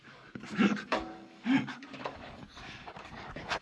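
A person panting and grunting with effort while climbing iron wall rungs, with scuffing and a couple of sharp knocks near the end.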